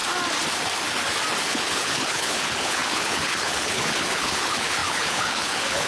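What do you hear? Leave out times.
Steady rush of water in a wave pool, with faint shouts of swimmers in the distance.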